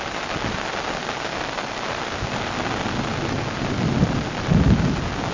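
Steady heavy rain pattering, heard from under an umbrella. Low rumbling thumps swell up twice, about four and four and a half seconds in.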